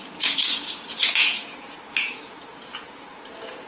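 Paper wrapping being peeled off a new AirPods Pro 2 charging case: a quick run of sharp crinkles over the first second and a half, then one more about two seconds in.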